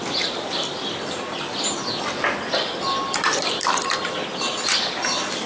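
Water dripping and trickling from blanched wild garlic leaves as they are lifted out of a stainless steel pan with metal tongs, with a few soft clicks of the tongs and small birds chirping in the background.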